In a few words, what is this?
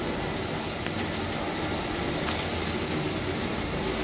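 wok spatula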